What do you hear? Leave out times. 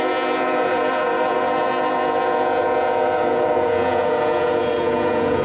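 Nathan K5HL five-chime horn on a GE ET44AC diesel locomotive sounding for a grade crossing: a long blast, a shorter one.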